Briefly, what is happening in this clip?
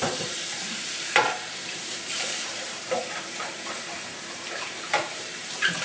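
Kitchen tap running into a stainless steel sink while the upper bowl of an electric vacuum coffee maker is rinsed of its grounds, with knocks and clinks as it is handled.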